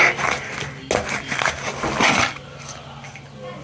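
Fingers poking and squishing soft glitter slime in a plastic tub, with sharp little pops about a second in and again just after two seconds, then quieter handling as the slime is lifted and stretched.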